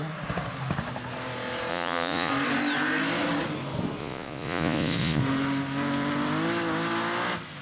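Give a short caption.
Several rally cars driven hard one after another, each engine's pitch climbing under full throttle and dropping back at each gear change and under braking.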